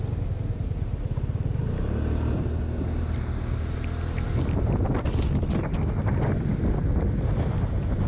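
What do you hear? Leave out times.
Wind buffeting the microphone and wet-road rumble from a scooter riding in the rain, with scattered taps and clicks throughout.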